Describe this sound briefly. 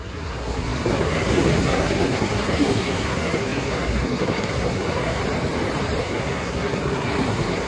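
Southern passenger train passing through the station at speed.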